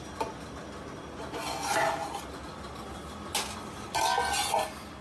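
Stainless steel cook-pot lid and pot clanking against each other as the lid is taken off after dum cooking: two light knocks at the start, a ringing clang about two seconds in, another knock, then a quick cluster of ringing clanks near the end.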